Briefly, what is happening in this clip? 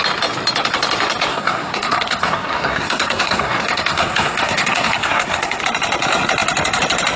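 Hydraulic driving head on a crawler excavator's mast hammering rapidly and steadily as it drives a steel ground-screw pile into stony ground.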